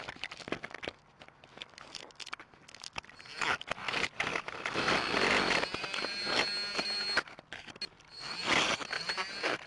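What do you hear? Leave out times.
Clicks, knocks and rubbing as a keychain spy camera mounted on a Hot Wheels Sizzlers toy car is handled, fingers brushing right against its microphone. In the later part there are louder stretches of rough noise with a steady high whine.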